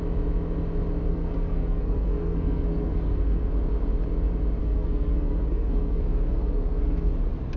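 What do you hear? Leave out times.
Toyota Prius accelerating at full throttle from a standstill, heard from inside the cabin.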